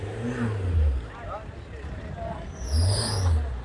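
Wind buffeting the microphone: a low rumble that comes in two gusts, the first easing about a second in and the second about three seconds in, with faint voices of people around.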